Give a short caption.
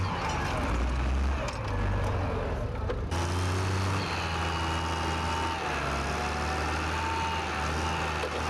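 Case IH 956XL tractor's diesel engine running under load as it climbs and packs down a grass silage pile. The engine pitch wavers up and down over a constant low rumble.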